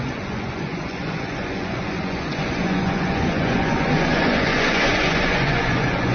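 Thermoforming vacuum packaging machine running: a steady machine hum under a hissing rush that swells about three and a half seconds in and then eases.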